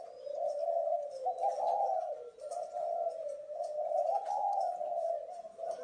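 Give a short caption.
Caged spotted doves cooing, their low coos overlapping into an almost unbroken, wavering stream with only brief gaps.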